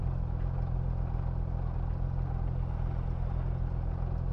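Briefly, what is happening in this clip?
Honda CBR650R's inline-four engine idling steadily, a brand-new engine still being run in.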